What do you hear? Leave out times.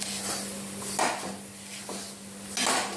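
Wooden spatula scraping and knocking against a metal kadhai while roasted semolina is mixed with cream, in irregular strokes, over a steady low hum.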